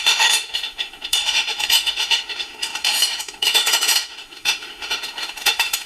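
Small metal bolts clinking and rattling against a metal plate as they are handled and pushed through its holes, in quick irregular bursts.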